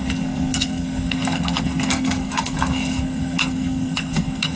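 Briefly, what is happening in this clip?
Fishing boat's engine running with a steady hum, with scattered sharp clinks of spoons on plates as people eat.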